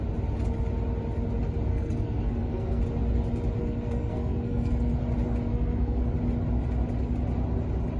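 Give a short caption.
Scania Fencer bus's DC07 engine, a Cummins-based 6.7-litre six, with its ZF Ecolife automatic gearbox, running under way as heard from inside the passenger saloon: a steady low rumble with road noise.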